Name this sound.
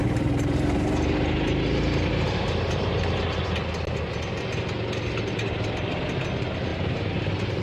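golf cart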